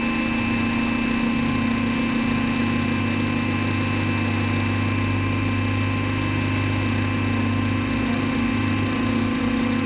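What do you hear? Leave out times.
Radio-controlled model helicopter's motor and rotor running steadily, picked up close by its onboard camera, the pitch shifting slightly now and then.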